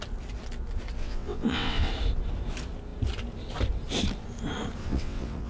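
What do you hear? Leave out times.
Footsteps on a flat roof membrane and light rustling of peeled-off painter's tape being handled and dropped. Scattered small knocks run through it.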